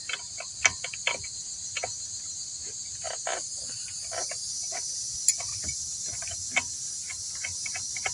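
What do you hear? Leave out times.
Small wrenches working the throttle linkage and carburetor nuts on a string trimmer: a long run of light metal clicks and ticks.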